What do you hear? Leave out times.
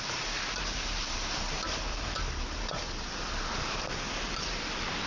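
Chicken and rubber-tree leaves sizzling in a hot wok while a metal spatula stirs them, with a steady frying hiss.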